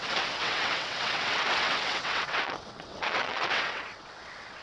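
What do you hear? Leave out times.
Airflow buffeting the microphone of a pole-mounted camera in paraglider flight.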